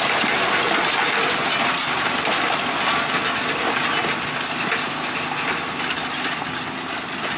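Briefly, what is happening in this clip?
New Holland TM120 and John Deere 6620 tractor diesel engines pulling reversible ploughs under load, with crackling of soil and stubble being turned over.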